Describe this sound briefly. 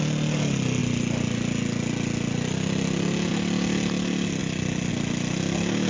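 O.S. 95 four-stroke engine of a radio-controlled de Havilland Gipsy Moth model running as it taxis over grass, its pitch rising and falling several times as the throttle is worked.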